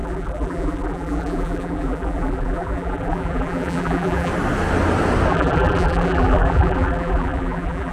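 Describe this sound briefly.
Road traffic.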